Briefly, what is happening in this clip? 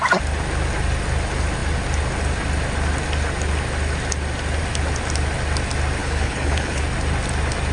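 A flock of geese and ducks honking and quacking.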